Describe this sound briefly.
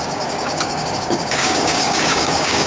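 A few light clicks and several louder knocks as a steel blade is handled and clamped on a wooden bench.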